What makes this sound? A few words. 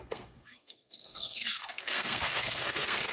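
paper wrapper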